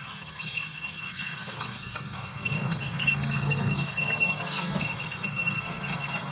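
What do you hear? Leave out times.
Insects buzzing in a steady high-pitched chorus.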